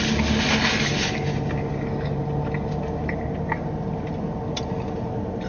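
A person chewing a mouthful of tortilla wrap, faint mouth sounds with a few small clicks, over a steady low hum.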